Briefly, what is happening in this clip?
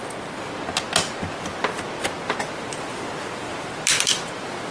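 Scattered small clicks and taps of a laptop being taken apart by hand: a small screwdriver, screws and plastic and metal parts being handled. A few sharper clicks stand out.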